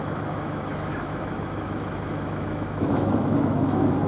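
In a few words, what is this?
engine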